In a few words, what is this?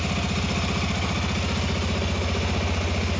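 motorcycle engine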